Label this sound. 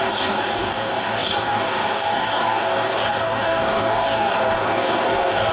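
tram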